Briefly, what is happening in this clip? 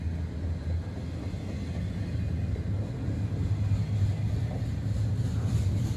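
Intermodal freight train cars loaded with double-stack containers and trailers rolling past close by: a steady low rumble of steel wheels on the rails.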